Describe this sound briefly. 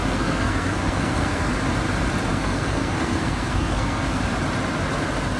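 Pot of water at a rolling boil.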